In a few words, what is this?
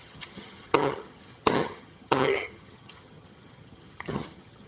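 knocking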